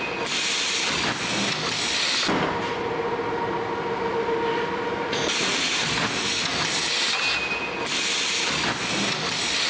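Automated seeding line running: the roller conveyor carrying plastic cassette trays and the seeding machine dropping seed into them, giving a steady mechanical rattle and hiss. A steady motor hum comes through in the middle.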